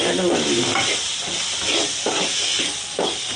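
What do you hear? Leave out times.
Metal spatula scraping and clicking against a metal kadhai as green lima beans are stirred into frying onion-tomato masala, over a steady sizzle.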